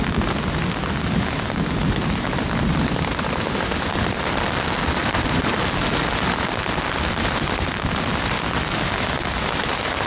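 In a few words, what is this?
rain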